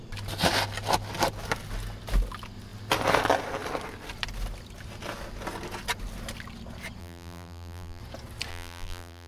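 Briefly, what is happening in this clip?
A shovel digging and scraping into wet, mucky privy soil: irregular crunching scrapes and scoops, with a few heavier strokes.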